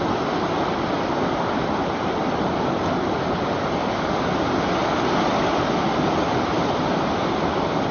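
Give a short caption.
Heavy surf: large waves breaking in a steady, continuous wash of water noise with no separate crashes standing out.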